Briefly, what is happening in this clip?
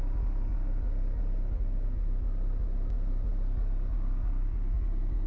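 Car audio subwoofer system, four Skar ZVX 15-inch subwoofers in a sixth-order enclosure, playing heavy bass at a steady high level. Voices can be heard faintly over the bass.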